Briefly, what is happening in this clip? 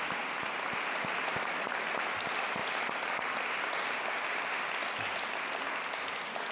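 Audience applauding.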